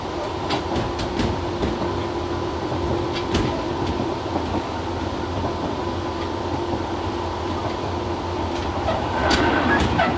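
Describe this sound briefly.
Tobu 6050 series electric train running at speed, heard in its motor car: a steady running rumble with an even hum from the TM-63B traction motors and gears, and scattered clicks of wheels over rail joints.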